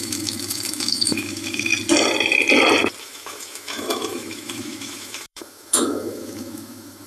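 Chicken vermicelli soup bubbling in a pot, stirred with a wooden spoon. About five and a half seconds in, melted butter with red pepper is poured from a small pan into the soup, a sudden splash that fades away.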